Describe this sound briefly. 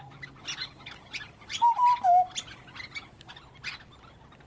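Handheld bird-call whistles blown to imitate birdsong: many short chirps and quick rising and falling whistled notes.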